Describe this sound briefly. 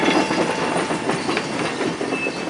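A slow shunting train of a louvre van and diesel shunting locomotives rolling past, with a dense run of wheel clicks and knocks over the rail joints.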